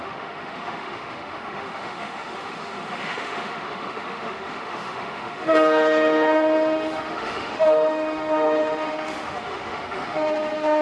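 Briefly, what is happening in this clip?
EMD WDP4 diesel locomotive's multi-tone horn.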